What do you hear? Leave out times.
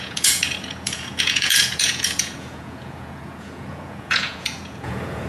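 Ice cubes clinking against a glass as it is lifted and tipped to drink: a quick run of bright clinks.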